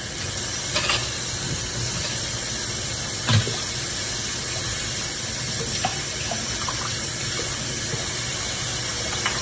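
Kitchen tap running steadily into the sink while dishes are washed by hand, with a few faint clinks of dishes, the clearest about three seconds in.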